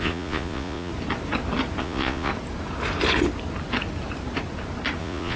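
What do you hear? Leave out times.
Eating noodle soup with chopsticks: a string of small clicks of chopsticks against a ceramic bowl, with chewing.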